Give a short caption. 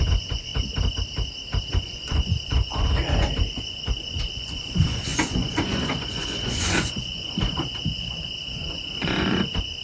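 Steady high-pitched insect chorus droning on two pitches.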